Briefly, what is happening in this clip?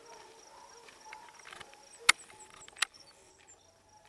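Rural outdoor ambience: a steady high insect trill throughout.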